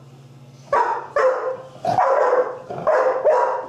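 A dog barking in play: a run of about five barks in quick succession, starting about a second in.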